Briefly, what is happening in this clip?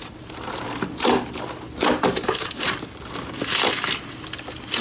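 Purple slime being squished, stretched and poked by hand, with scattered sticky clicks and pops.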